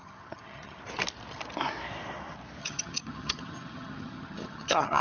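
Metal wrench clicking and scraping on a very tight nut at the end of an e-bike's front fork as it is worked loose. A brief voiced sound comes near the end.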